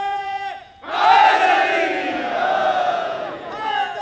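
A single voice holds one long steady note that cuts off just before a second in. After a brief pause, a large crowd shouts a slogan together, loudest at its start and then carrying on as a dense mass of many voices.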